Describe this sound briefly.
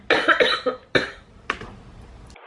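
A woman coughing into her fist.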